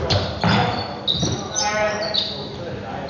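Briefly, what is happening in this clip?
Volleyball rally in a gym: the ball smacks sharply again and again as it is served, passed and hit, echoing in the hall.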